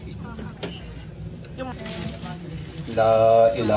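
A man's voice holding one steady note for about half a second, about three seconds in, over faint room murmur, with a second voiced sound starting at the very end.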